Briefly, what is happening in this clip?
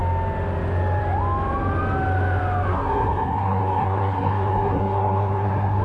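Fire truck siren wailing in slow rising and falling sweeps, heard from inside the cab over the truck engine's steady low drone.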